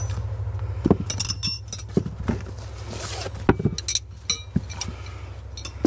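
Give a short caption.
Metal tent stakes clinking and jangling against each other as they are handled, a scattered run of short ringing clinks.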